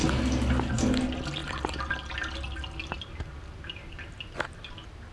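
Water dripping and trickling, with many small plinks at first that thin out as the sound fades, and one sharp click about four and a half seconds in.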